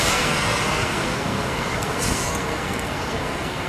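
Steady low rumble and road noise of a car heard from inside its cabin, slowly fading, with a couple of brief hisses.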